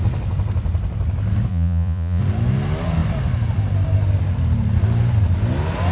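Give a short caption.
Quad bike (ATV) engine revving again and again, pitch climbing and falling, as it is driven through deep mud ruts.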